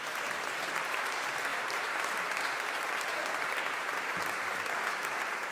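Audience applauding, a dense, steady clapping that cuts off abruptly near the end.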